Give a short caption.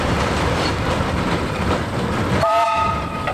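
1891 Baldwin steam tram running along its tracks with a steady running noise.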